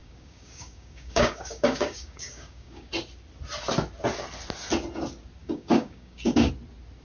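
Handling sounds: a scatter of light knocks and clicks with soft rustling between, the sharpest about one and a half seconds in and a cluster of them near the end.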